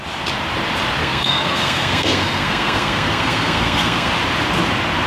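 Steady background hiss of outdoor ambience that fades in at the start, with a few faint clicks and a brief high beep about a second in.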